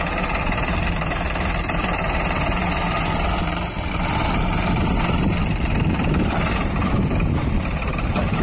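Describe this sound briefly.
Sonalika tractor's diesel engine running steadily under load as it drags a soil-scraping karaha through loose earth.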